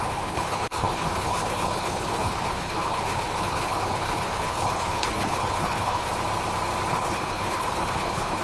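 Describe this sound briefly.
Boat engine running steadily, with a constant thin whine over its hum.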